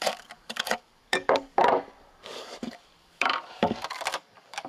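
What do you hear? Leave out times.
A metal blade chopping and cutting into the wall of a thick bamboo tube to open a hole: sharp woody knocks in quick runs of several strikes, with short pauses between runs.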